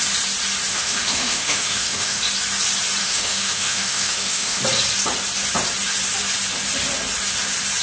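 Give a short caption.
Chopped onions, carrots and celery sizzling in a pot on the stove as they are stirred: a steady hiss, with a few knocks and scrapes of the stirring utensil against the pot.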